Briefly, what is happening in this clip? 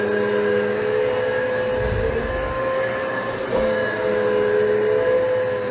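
Philco Up Right 2000 W upright vacuum cleaner running on carpet with a steady high whine, its pitch stepping slightly a couple of times.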